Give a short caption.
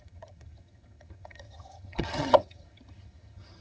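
Handling noises close to the microphone.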